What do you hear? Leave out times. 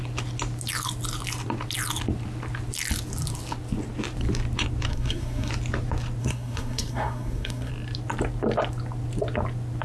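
Close-miked chewing of a crunchy protein cookie: many small crisp crunches, with a few louder crunches now and then. A steady low hum runs underneath.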